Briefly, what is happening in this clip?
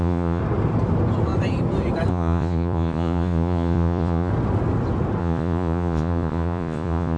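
Car cabin noise while driving.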